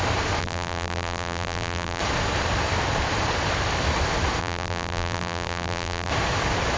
Soundscapes > Nature
Waterfall, distance, thunderous bass
The Loup of Fintry from a distance. Very nice low end in this recording. Recorded in ORTF using Line Audio CM4's.
field-recording, river, stream, water, waterfall